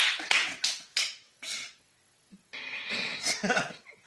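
A person laughing hard: a run of short, breathy, wheezing bursts of laughter in the first two seconds, then a longer stretch of voiced laughing a little before three seconds in.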